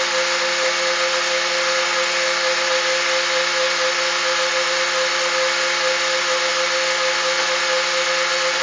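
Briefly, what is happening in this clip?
Boom-truck crane's engine and hydraulic pump running at a steady whine while it hoists the dump out of a dirt pan.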